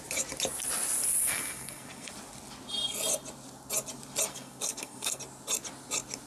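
Red-handled tailoring scissors cutting through thin blouse fabric: a run of short, crisp snips, a few a second, with the blades and cloth rubbing between them.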